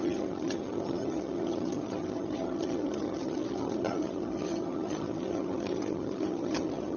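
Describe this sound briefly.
Hands mixing and crumbling wheat flour with chopped fenugreek leaves in a bowl for paratha dough.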